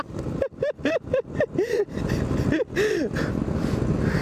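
Motorcycle engines running in slow traffic, with a quick run of about eight throttle blips, each rising and falling in pitch, over the first three seconds or so.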